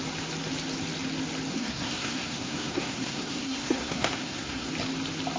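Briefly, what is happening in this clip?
Marinated mutton frying in hot oil in a cast-iron kadai: a steady sizzle, broken now and then by the scrape and knock of a ladle stirring the meat.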